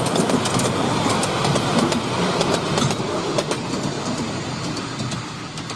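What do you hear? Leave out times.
A 10¼-inch gauge GCR D11-class 4-4-0 steam locomotive and its passenger coaches running past.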